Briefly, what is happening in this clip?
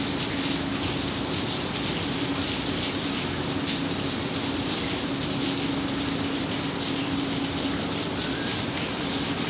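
Heavy rain pouring down onto a flooded yard, a dense steady hiss of drops splashing into standing water on paving and grass. A faint steady hum sits underneath.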